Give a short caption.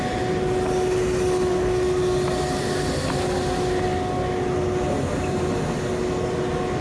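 Steady hall ambience.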